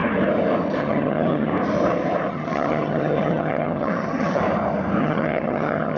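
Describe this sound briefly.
CF-18 Hornet fighter jet's twin General Electric F404 turbofans in a fast fly-by: loud, steady jet noise with a faint crackle.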